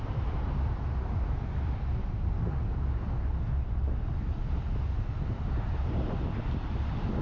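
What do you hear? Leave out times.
Wind buffeting the microphone in a steady low rumble over the wash of surf breaking on a sandy shore.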